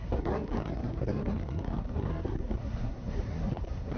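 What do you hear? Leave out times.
Wind buffeting the microphone of a helmet-mounted camera on a moving motorcycle in the rain, with the low, steady running of a BMW R1200GS Adventure's boxer-twin engine beneath it.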